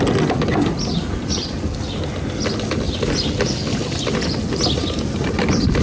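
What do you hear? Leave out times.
Kymco Mini LS mobility scooter driven over bumps, jolting with a few loud knocks.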